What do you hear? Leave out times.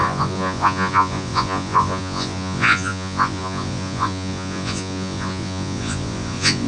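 A Pringles potato chip crunched in the mouth.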